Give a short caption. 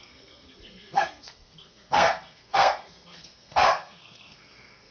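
Small dog barking at another dog: about thirteen short, sharp barks, spaced unevenly and often in quick pairs.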